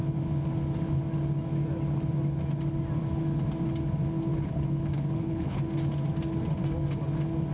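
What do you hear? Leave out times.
Airbus A319 cabin noise while taxiing, its CFM56 engines at idle.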